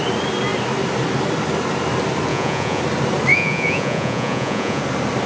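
Steady outdoor din from a crowd of onlookers and the shuttle's transporter rolling past, with a short wavering whistle a little past halfway.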